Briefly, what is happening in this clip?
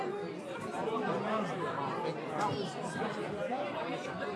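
Crowd chatter: many people talking at once in a large hall, their voices overlapping into a steady hubbub.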